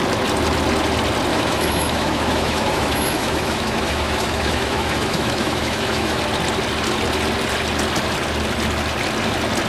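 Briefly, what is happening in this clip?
G-scale model freight cars rolling along garden railway track, a steady rushing rumble of many wheels on the rails with an uneven low hum under it.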